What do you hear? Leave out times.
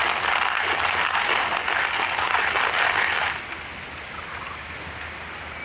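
Manual stainless-steel coffee grinder grinding beans by hand crank: a steady gritty crunching, loud in two long stretches with a quieter spell between.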